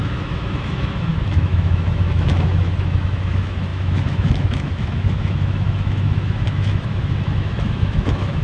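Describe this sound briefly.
2005 Blue Bird Vision school bus's diesel engine running under way, heard from the driver's seat with road noise and cab rattle.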